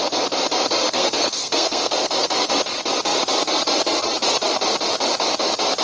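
A spirit-box radio scanner sweeping through stations: a steady hiss of static chopped by quick, regular clicks at about eight a second as it jumps from channel to channel.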